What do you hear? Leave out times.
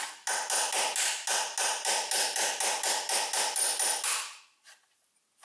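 Hammer tapping a punch to drive out the dowel pins that hold the selector shaft in a GM 5L40E automatic transmission case.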